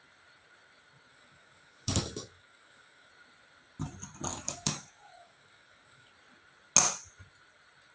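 Handling knocks and clicks from working a cage frame of black rods by hand: one knock about one and a half seconds in, a short rattling run of clicks around the middle, and a sharp single click, the loudest, near the end.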